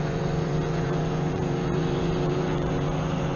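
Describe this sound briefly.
Small electric motor driving a fishing kayak.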